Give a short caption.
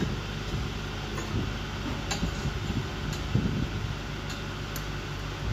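Hand hammer striking steel bars to seat the cross bars of a steel bar grating.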